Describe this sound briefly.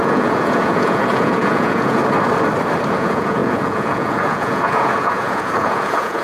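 Steady road noise of a car driving.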